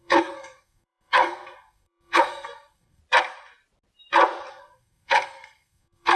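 Countdown timer's tick sound, one short sharp tick each second, eight in all, marking the last seconds of the 30-second work interval.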